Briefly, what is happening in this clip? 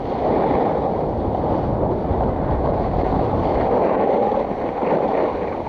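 Snowboard sliding and carving over groomed snow, with wind rushing over the microphone.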